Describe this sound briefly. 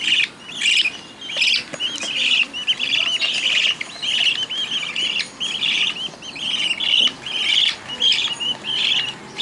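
Budgerigar chicks chirping.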